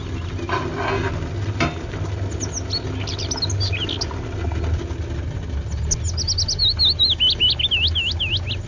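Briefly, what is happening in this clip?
Songbirds chirping and warbling in many short phrases over a low steady hum.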